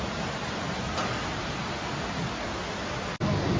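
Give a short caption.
Flash-flood water rushing down a city street, a steady noisy wash.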